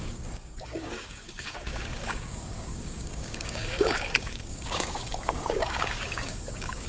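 Hooked smallmouth bass thrashing and splashing at the water's surface as it is fought on a spinning rod, with a few sharp splashes, the loudest about four seconds in.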